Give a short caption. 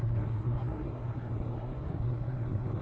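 A steady low rumble on an outdoor nest-camera microphone.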